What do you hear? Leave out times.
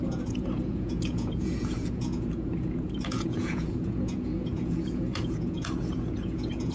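A person chewing and eating spaghetti, with a few sharp clicks of a metal fork against a plastic tray, over a steady low hum.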